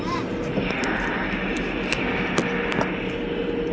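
Steady drone of a moving vehicle with wind rushing past, a gust of hiss swelling about a second in and easing off near three seconds, and a few sharp clicks.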